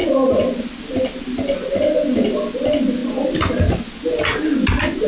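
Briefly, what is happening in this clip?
Computer mouse clicks and keyboard key presses, with runs of light, even ticking from a mouse scroll wheel, over faint room noise.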